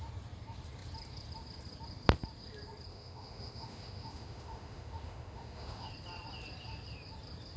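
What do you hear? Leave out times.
Insects chirping outdoors: a high thin trill that comes and goes.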